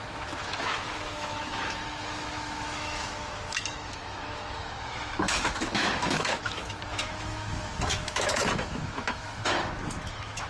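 Steady low rumble, then from about halfway through a run of sharp metal clanks and bangs in quick clusters, the sound of scrap being handled and dropped while unloading.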